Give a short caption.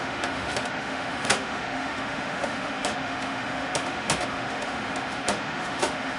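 Scattered light taps and clicks of a metal snake hook against a plastic deli cup and tub, over a steady background hum.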